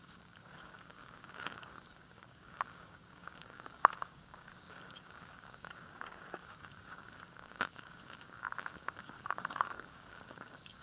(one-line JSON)
{"title": "Cattle Point Tidal Pool Lekwungen Territory, Victoria, BC, Canada - ReciprocalListening-BarnaclePool", "date": "2020-07-16 09:15:00", "description": "Lekwungen lands and waters, the Salish Sea.\nListening for hidden sounds\nIntimate sounds\nOld sounds\nInside my body\nInside layers of rock\nAncestors\nUnder the water\nWater licking rock as the tide ebbs, low tide, no wind\nBarnacle casings.\nUnder the surface, though, life.\nRhythm of scurrying, eating, crunching.\nThe way language forms from these sounds\nGuttural gurgling wet unfolding.\nResonating from deeper in the chest.\nFrom below the feet\nFrom being encased in these rocks.\nChanging how I think of my speech.\nListening from the perspective of a barnacle.\nResponse to \"Reciprocal Listening\" score for NAISA WorldListeningDay2020\nRecorded with hydrophone pair.", "latitude": "48.44", "longitude": "-123.29", "altitude": "4", "timezone": "America/Vancouver"}